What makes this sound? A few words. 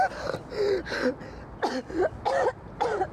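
woman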